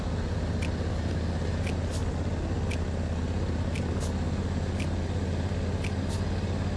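Adventure motorcycle engine running at a steady speed on a gravel track, a constant low hum, with sharp irregular ticks every half second or so.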